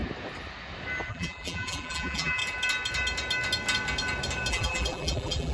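Railroad grade-crossing warning bell ringing with rapid, evenly spaced strikes, starting about a second in and stopping near the end, over a low steady rumble.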